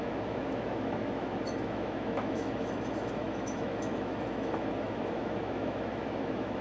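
Steady rushing background noise, with a cluster of faint small clicks and ticks from about two to four and a half seconds in as a liquid lipstick's wand applicator is worked over the lips.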